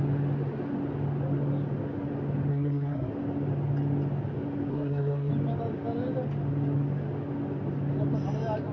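Denim-finishing machinery running loud and steady, with a low hum that pulses on and off about once a second.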